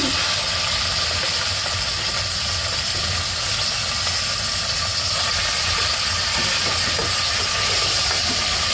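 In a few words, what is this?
frying meat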